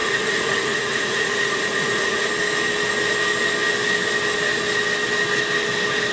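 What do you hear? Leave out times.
Bandsaw ripping lengthwise through a bark-covered green log, a steady cutting noise with a high whine over the motor's hum.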